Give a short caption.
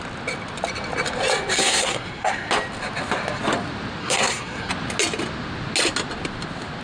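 Clinks and knocks of stainless-steel camp cookware (pot, mug and spoon) being handled, in two bursts of sharp metallic strikes over a steady background noise.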